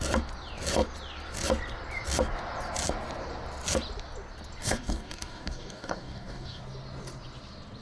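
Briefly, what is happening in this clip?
Cleaver chopping lemongrass and garlic on a wooden cutting board.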